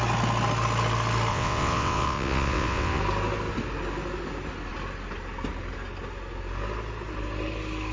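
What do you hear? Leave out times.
JCB 3DX backhoe loader's diesel engine running steadily.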